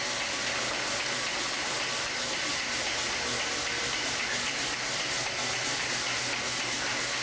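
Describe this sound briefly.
Milking-parlour machinery running: a steady loud hiss from the vacuum milking system with a regular clicking from the milking units' pulsators.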